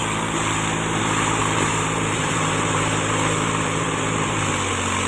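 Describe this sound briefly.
Mahindra 275 DI tractor's three-cylinder diesel engine running as it pulls a loaded trolley through mud.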